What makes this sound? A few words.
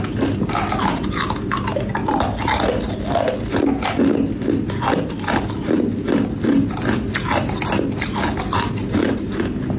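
ice chewing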